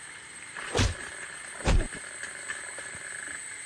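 Two loud, sudden hits about a second apart, over a steady hiss with a thin high whine.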